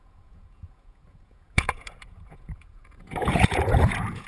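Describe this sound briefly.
Underwater speargun shot.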